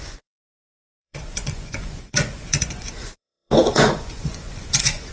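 Small sharp clicks and taps of plastic and metal as the rear circuit board of a Canon EOS 1100D is eased away from the camera body. The loudest click comes about four seconds in, with a quick pair about a second later.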